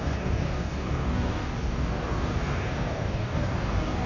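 Steady road traffic noise on a busy city street, with no single vehicle standing out.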